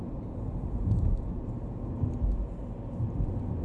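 Car driving, heard from inside the cabin: a steady low rumble of road and engine noise, swelling briefly a few times.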